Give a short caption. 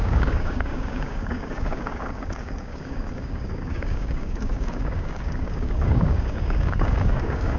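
Mountain bike rolling along a dirt flow trail: wind rumbling on the microphone over the hiss of the tyres, with occasional knocks from bumps, swelling and easing as the speed changes.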